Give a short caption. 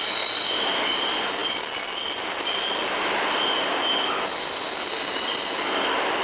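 R142 subway train pulling out of the station, its wheels running on the rails with a steady rumble.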